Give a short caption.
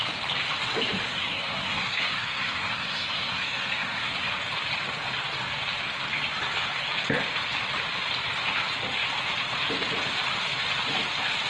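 Chicken pieces frying in a wok with freshly fried spice paste: a steady sizzle.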